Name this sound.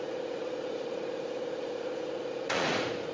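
center punch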